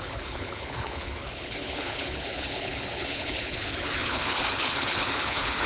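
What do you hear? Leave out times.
Chicken pieces sizzling and bubbling in masala gravy in a pan on a high flame, stirred with a steel spoon that clicks against the pan a few times.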